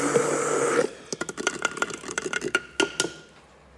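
Immersion blender running in a glass jar of gooseberry, cucumber and shallot jam, cutting off about a second in. A string of light clicks and taps on the glass follows.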